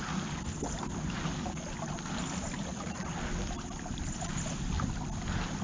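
Water swishing along the hull of an Old Town Topwater PDL pedal-drive kayak moving steadily through calm water, with faint scattered ticks.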